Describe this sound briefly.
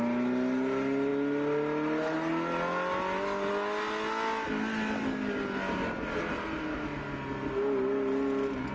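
Ferrari Mondial 3.2's V8 through a custom exhaust, heard from inside the cabin.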